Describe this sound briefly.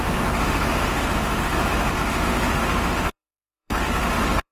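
HF150T water well drilling rig running.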